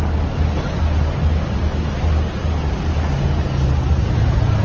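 Car driving slowly over cobblestones, heard from inside the car: a steady engine and tyre rumble that swells and dips unevenly.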